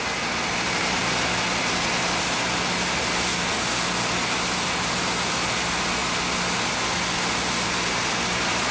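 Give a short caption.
A fire pump's engine running steadily at constant speed, with a steady low drone over a wash of noise, while it supplies water to the hose lines.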